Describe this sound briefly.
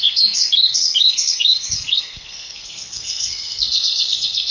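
A songbird singing.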